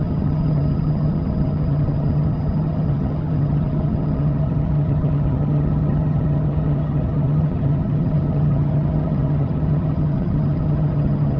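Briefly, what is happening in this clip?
Helicopter running steadily: a constant loud drone from the engine and rotor, with several thin steady whining tones above it.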